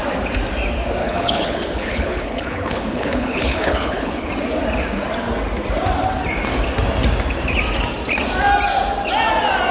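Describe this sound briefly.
Sports-hall sound during badminton play: sneakers squeaking on the court floor in short, sharp squeals, frequent sharp taps of rackets hitting shuttlecocks, and a steady murmur of voices echoing in the hall.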